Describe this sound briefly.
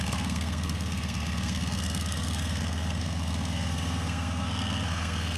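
Yak-50's nine-cylinder radial engine running at low power while the aircraft taxis, propeller turning.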